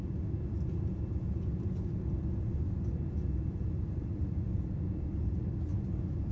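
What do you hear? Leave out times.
Boeing 787-9 cabin noise on short final: a steady, loud low rumble of airflow and engines, with the landing gear and flaps extended.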